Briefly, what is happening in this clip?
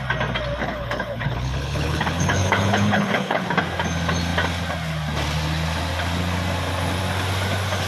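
Caterpillar D6R XL bulldozer's diesel engine working under changing load, its pitch rising and falling.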